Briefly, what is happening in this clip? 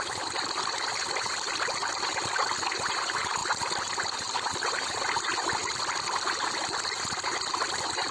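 Steady aquarium water sound: water trickling and bubbling continuously, with a fine crackle of small bubbles and no change in level.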